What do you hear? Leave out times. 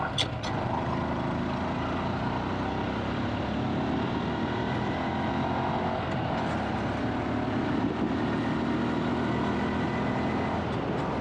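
Motorcycle engine running under way on a paved road, with wind and road noise on the helmet or bike-mounted camera.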